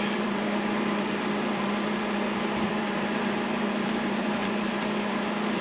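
A cricket chirping: short, high chirps about two a second at an uneven pace, over a steady low hum.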